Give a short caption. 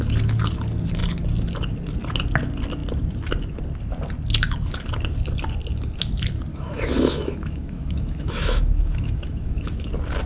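Close-miked mouth sounds of a person biting and chewing soft suki-style fish balls and fish cakes, with many small clicks throughout.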